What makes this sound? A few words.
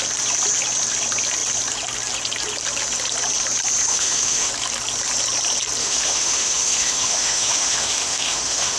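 water trickle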